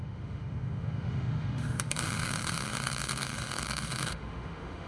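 MIG welding arc crackling and hissing steadily for about two and a half seconds, starting about one and a half seconds in, as a bead is laid on a steel stand with a Lincoln Electric 210MP welder. A low steady hum runs underneath.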